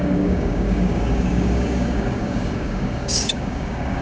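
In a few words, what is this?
car interior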